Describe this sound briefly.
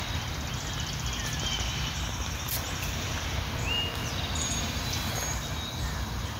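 Outdoor ambience: a steady low rumble, with small birds chirping now and then in short runs of high notes.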